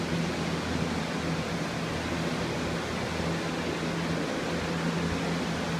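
A bank of structural drying equipment, Phoenix Focus air movers, 48-inch turbo fans and Phoenix R200 dehumidifiers, running together at once, drying out a water-damaged building. It is a loud, steady rushing of moving air over a steady low motor hum.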